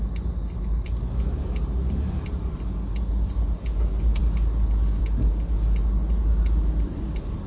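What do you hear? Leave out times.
Slow stop-and-go road traffic heard from inside a car: a steady low engine and road rumble, with several short horn toots from the vehicles and motorcycles around it.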